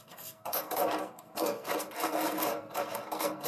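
Irregular metallic clicking and clattering as a three-jaw lathe chuck is loosened with its chuck key and a keyed drill chuck on a straight shank is pulled out of the jaws.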